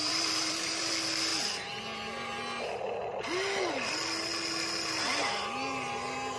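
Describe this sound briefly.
Huina RC hydraulic excavator's electric motors and pump whining as it digs soil, starting and stopping in repeated stretches, the pitch sagging as each movement eases off.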